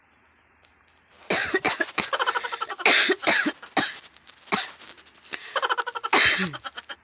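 A person's voice in a run of short, loud, broken bursts, starting about a second in and lasting about five seconds.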